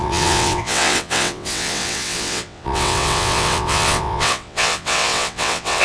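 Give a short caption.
An airbrush spraying in repeated bursts of hissing air: a few longer blasts and a run of short trigger pulses. A low motor hum runs under the longer blasts.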